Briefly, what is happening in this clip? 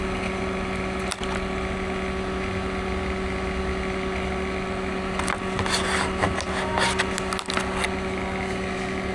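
Steady electrical mains hum, with scattered sharp clicks and taps from work on an opened car ECU on the bench.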